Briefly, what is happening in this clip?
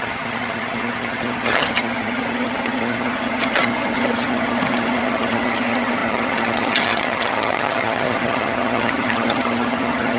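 Cardboard gift box being worked open by hand.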